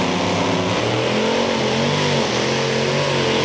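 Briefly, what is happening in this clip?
Multi-engine modified pulling tractor with supercharged engines running flat out under load as it pulls the sled, its engine note wavering and growing louder.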